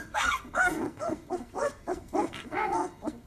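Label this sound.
puppy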